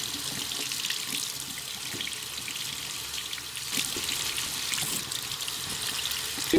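Bathroom sink faucet running, a steady stream of tap water splashing over a small camera held in the flow and into the basin.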